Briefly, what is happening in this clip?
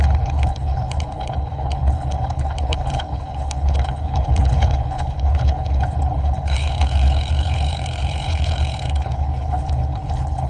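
Bicycle ridden along a rough dirt and gravel path: a steady low rumble of tyres and wind on the microphone, with frequent small rattles and clicks.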